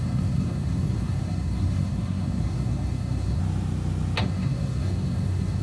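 A single brief, light ding of a small bell clipped on an ice-fishing rod about four and a half seconds in, the sign of a very slight bite at night. Under it runs a steady low hum.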